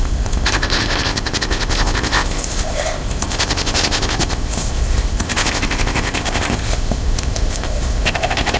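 Coin scratching the coating off a word-grid scratch card in quick, faint, rapid strokes, with a couple of sharp ticks along the way.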